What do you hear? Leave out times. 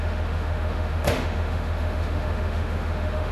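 Steady low hum of a standing diesel hybrid railcar idling at the platform.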